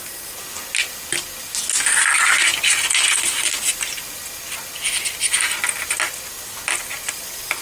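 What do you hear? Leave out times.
Small metal fishing tackle (hooks and the thin arms of a fishing rig) clicking and scraping as fingers handle it and attach the hooks, against a hard tabletop. Bursts of quick light ticks come and go, with short quiet gaps between them.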